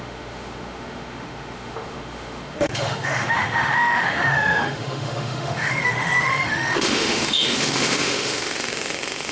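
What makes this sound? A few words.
rooster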